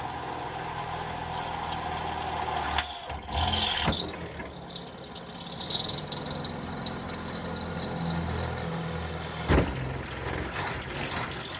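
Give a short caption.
Corded angle grinder cutting through the school bus's sheet-steel wall.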